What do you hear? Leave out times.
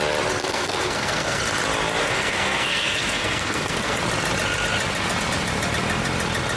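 Several two-stroke vintage Vespa scooter engines running and revving loudly.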